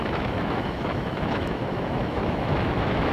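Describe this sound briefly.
Wind buffeting the camera microphone, a loud, steady rushing noise.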